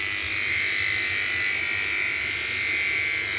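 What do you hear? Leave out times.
Electric pet clippers buzzing steadily as they shave a cat's coat.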